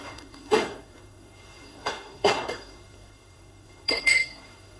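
A metal baking tray on a glass-ceramic hob clinks twice in quick succession, with a short bright ring, about three-quarters of the way in. Before that come several soft rustles and knocks of bread and tray being handled.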